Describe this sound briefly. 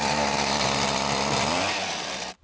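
Jiffy power ice auger's engine running and drilling into lake ice, its pitch wavering up and down under load.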